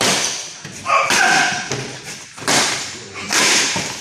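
Badminton rally: rackets striking the shuttlecock five times, about once a second, each hit ringing on briefly in a large sports hall.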